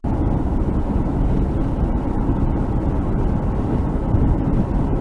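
Steady low road rumble inside a moving car, as a dashcam's microphone picks it up. The sound drops out for a moment just after the start, then runs on evenly.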